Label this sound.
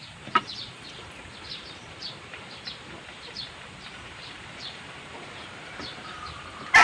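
rooster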